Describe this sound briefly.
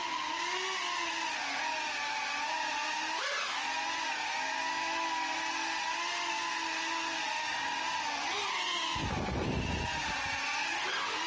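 Small FPV quadcopter's electric motors whining, the pitch rising and falling with the throttle, while it flies on broken propellers.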